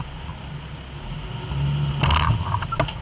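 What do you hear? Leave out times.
A vehicle engine idles with a steady low hum.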